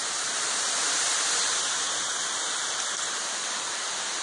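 Steady rain falling on trees and grass, an even hiss that grows a little louder about a second in.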